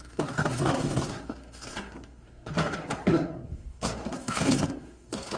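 Grey plastic sections of a TJ4200 ceiling air inlet being taken out of their box and set down on a table: three spells of knocking and clattering of hard plastic, with quieter handling in between.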